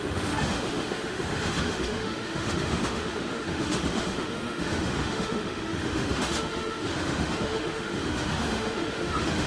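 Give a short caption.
Loaded-looking coal train of open hopper wagons rolling past close by, the wheels clicking over the rail joints in a steady clickety-clack behind a continuous rumble.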